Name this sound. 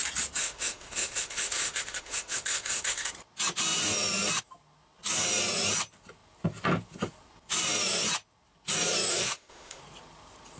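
file, drill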